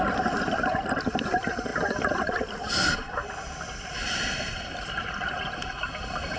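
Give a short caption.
Scuba breathing heard underwater: exhaled bubbles from a regulator gurgling and rushing past the camera in long swells, with quieter stretches between breaths.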